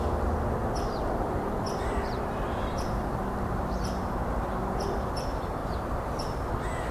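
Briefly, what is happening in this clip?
Woodland ambience with birds calling.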